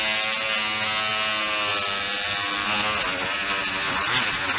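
Cordless oscillating multi-tool running with a microfiber cloth over its blade, buffing aluminum motorcycle cylinder fins: a steady electric buzz whose pitch wavers briefly about four seconds in.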